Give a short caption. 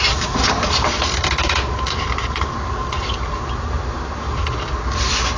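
Pages of a large paper instruction booklet being turned and smoothed flat by hand.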